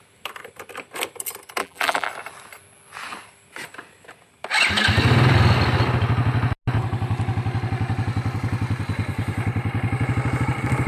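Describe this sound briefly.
A few footsteps and small clicks.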